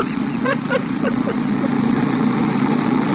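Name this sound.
snowblower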